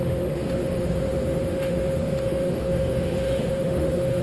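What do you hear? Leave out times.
A steady machinery hum: one constant high tone with a fainter lower one over a low rumble.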